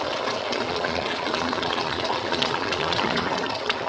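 Beef karahi gravy bubbling and sizzling in an aluminium karahi over a high flame: a steady hiss scattered with many small pops and crackles.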